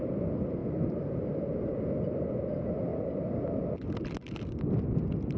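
Hurricane wind buffeting the microphone in a dense, low rush. About three and a half seconds in it changes to gustier wind with many sharp crackles of driving rain striking the microphone.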